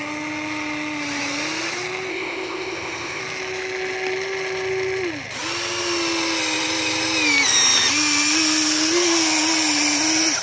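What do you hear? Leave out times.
Small electric gear motors of a Huina remote-control toy excavator whining as the arm and bucket work in the dirt. The pitch steps up and down as each motion starts and changes, and the whine cuts out briefly several times between moves.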